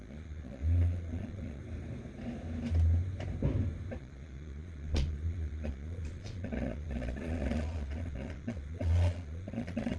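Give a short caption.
Camera handling noise as the camera is moved along rough masonry.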